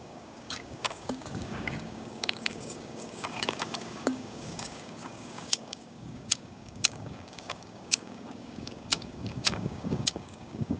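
A hand-held lighter is struck again and again, making sharp clicks every half second to a second, to try to ignite a puddle of Seafoam engine treatment on concrete. Earlier there are softer, irregular clicks and handling noise.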